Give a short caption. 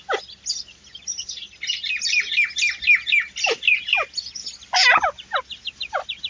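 Young francolin chicks peeping in thin, high chirps.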